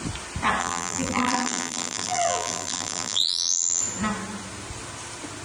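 A young macaque gives a short, high squeal that sweeps up in pitch about three and a half seconds in, the loudest sound here. Before it come a brief voice and a run of light clicks.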